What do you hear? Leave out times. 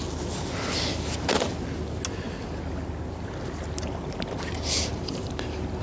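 A handful of short, sharp clicks and knocks from fishing rod and reel gear being handled.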